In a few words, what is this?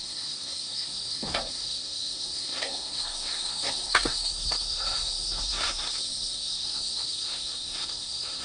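woodworking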